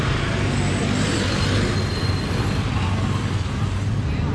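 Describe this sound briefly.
Heavy motorbike and scooter traffic running past close by.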